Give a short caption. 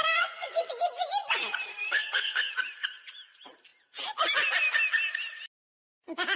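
People laughing, high-pitched giggling in repeated bursts.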